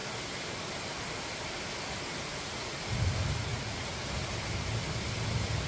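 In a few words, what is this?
thunderstorm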